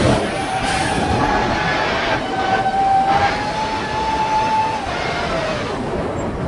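FPV quadcopter's motors running with a steady whine, the pitch creeping up and then falling away about four and a half seconds in, over heavy wind noise on the onboard camera's microphone.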